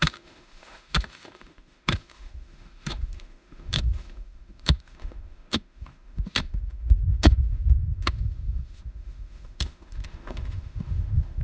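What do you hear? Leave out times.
Pickaxe and shovel chopping into dry, stony soil.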